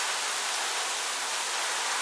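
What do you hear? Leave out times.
Heavy downpour: a loud, steady hiss of rain falling on a street, roofs and trees.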